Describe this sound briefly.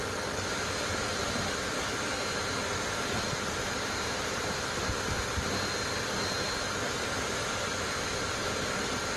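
Bissell PowerForce Compact bagless upright vacuum running steadily, its hose sucking up loose popcorn off a board into the dust cup.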